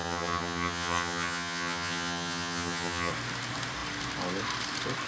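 TYCO HO-scale model train running on the layout: the F9 locomotives' motors running and the freight cars' wheels clicking along the track, over a steady low hum.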